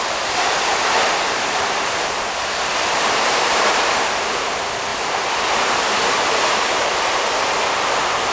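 Distant sea surf: a steady rushing hiss that swells and eases a few times.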